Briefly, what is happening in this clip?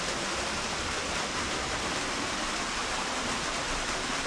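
Steady rushing of a waterfall, a dense even hiss of falling water that grows gradually louder.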